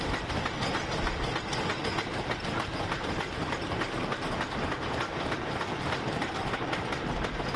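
Railway wagons rolling past, their wheels clattering steadily over the rail joints with a dense run of clicks.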